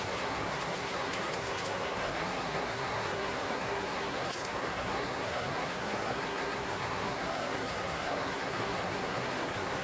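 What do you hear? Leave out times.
Steady rushing ambient noise on a Boeing 737 flight deck.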